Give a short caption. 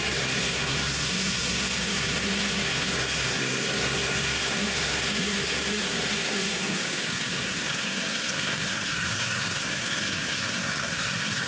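Vintage outboard with a Villiers 7F engine on a Whiteman jet leg, running in a water tank.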